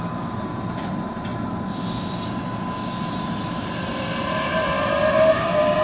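Keihan 7000-series electric train starting away from a station platform. It hums steadily at first, with a steady high tone. From about three and a half seconds in, the VVVF inverter and traction motors begin a slowly rising whine that grows louder as the train accelerates.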